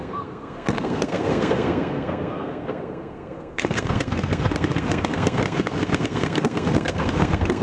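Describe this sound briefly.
Fireworks display.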